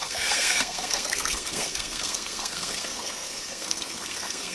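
Shallow stream water trickling over rocks, with a few faint splashes and knocks from hands working in the water.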